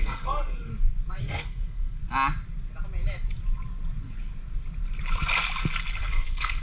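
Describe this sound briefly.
Water sloshing and splashing as a person wades in a muddy creek and digs with his hands at the mud and roots of the bank. The splashes come in several spells.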